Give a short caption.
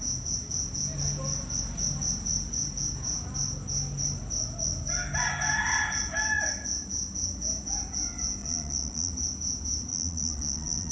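Insects trilling, a high steady pulsing chirr.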